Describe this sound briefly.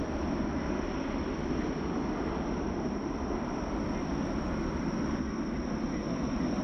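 Boeing 757-200 freighter's twin jet engines at high thrust on the takeoff roll: a loud, steady rushing noise with a thin high whine running through it.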